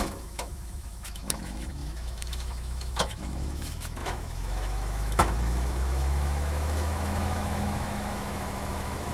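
The 251 flathead six of a 1951 Chrysler M37 army truck running under way on a rough dirt track, heard from inside the cab. The engine drone grows louder and fuller about halfway through, and several sharp knocks come in the first half.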